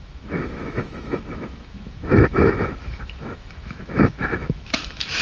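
Handling noises around a paper-wrapped parcel: scattered light knocks with two louder thumps, then a rustling hiss near the end.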